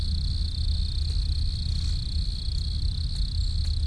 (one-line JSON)
{"title": "Downe, NJ, USA - forest intrusions", "date": "2016-11-01 18:00:00", "description": "A swamp setting provides a mixture of forest sounds (a bird of some sort seems to peck at my setup halfway through) and manmade intrusions (aircraft and a siren). Location: Bear Swamp", "latitude": "39.31", "longitude": "-75.14", "altitude": "11", "timezone": "America/New_York"}